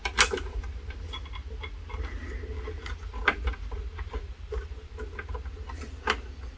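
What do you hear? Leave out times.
Irregular light clicks and taps of hands working flexible hoses onto the small metal fittings of a scale-model excavator's hydraulic boom, over a steady low hum.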